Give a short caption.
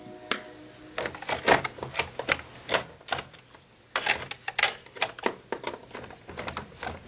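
Irregular plastic clicking, knocking and rattling as a Jura ENA 4 espresso machine's brew group is worked loose by hand and slid out of its plastic housing.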